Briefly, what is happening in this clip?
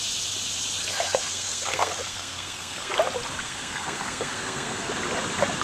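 Shallow creek water trickling and gurgling over rock.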